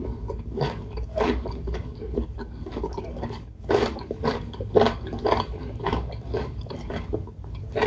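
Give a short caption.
A man chewing and biting food close to the microphone, eating goat meat and fufu with his fingers.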